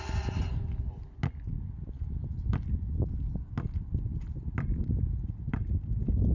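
A basketball hits the metal hoop, and the rim rings briefly. The ball then bounces on asphalt about once a second as it is dribbled.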